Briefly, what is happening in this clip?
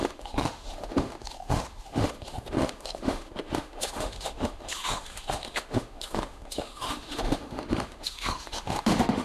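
Crushed ice chunks crunched between the teeth, a rapid run of hard crunches with a few louder bites along the way.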